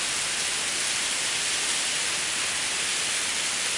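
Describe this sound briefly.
Steady, even hiss with no distinct motor whine or wheel clatter.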